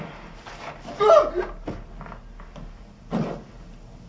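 A wounded man on the floor groaning in pain from a fresh shotgun wound: two short groans, about a second in and again past three seconds, with a few faint knocks between.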